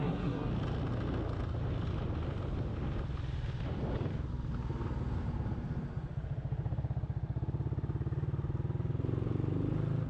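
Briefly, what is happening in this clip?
Motorcycle engine running while riding.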